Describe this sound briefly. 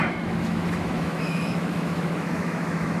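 Large hydraulic rock breaker on an excavator hammering into solid quarry rock, over the steady low drone of the excavator's engine.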